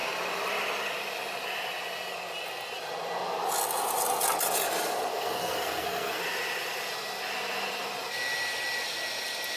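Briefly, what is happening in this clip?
Radio-controlled model wheel loader and dump truck at work: the whine of small electric motors and hydraulics, rising and falling in pitch, over rattling and scraping of dirt and gravel.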